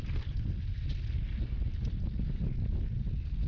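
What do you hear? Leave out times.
Wind buffeting the microphone of a helmet-mounted camera on a mountain bike descent, a loud, steady low rumble. Short clicks and rattles from the bike rolling over the rough dirt trail are scattered through it.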